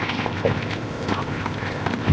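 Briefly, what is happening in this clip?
Steady wind-like outdoor hiss with many short, scattered ticks and small splashes as a hooked fish is played to the bank in the shallows.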